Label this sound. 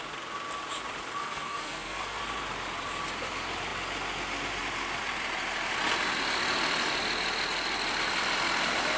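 reversing alarm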